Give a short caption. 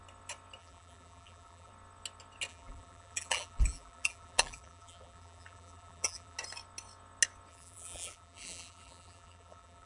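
Someone eating mac and cheese from a bowl.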